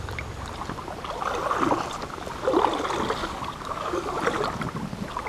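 River water sloshing and gurgling close to the microphone, stirred by the angler's hands and movements at the water's edge, in a few irregular swells about one and a half, two and a half and four and a half seconds in.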